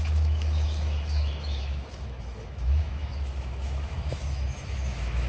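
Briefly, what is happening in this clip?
Water sloshing and splashing in a puppy's bathtub.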